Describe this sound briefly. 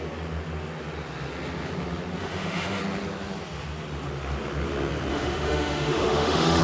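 Four 500cc single-cylinder speedway bikes racing round the track at full throttle.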